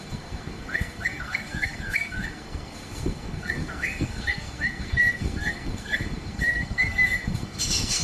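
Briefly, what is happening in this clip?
High bird chirps in short runs of quick notes, repeating over and over, with a low rumble underneath.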